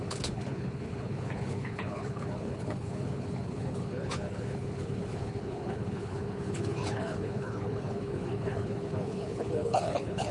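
Steady drone of an airliner's jet engines at low power while it taxis after landing, heard inside the cabin, with a steady hum and a few faint clicks.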